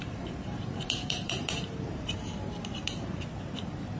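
Large plastic toy building bricks clicking against each other as they are handled: four quick sharp clicks a little after a second in, then two more single clicks later.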